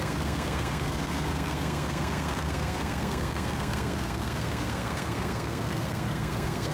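Heavy rain falling on pavement, a steady hiss, with a steady low rumble underneath.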